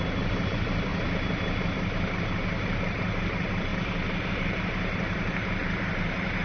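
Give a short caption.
Diesel locomotive engine running steadily under load as it hauls a passenger train away, a low even rumble.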